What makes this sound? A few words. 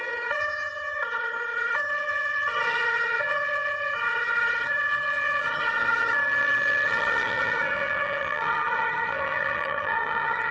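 siren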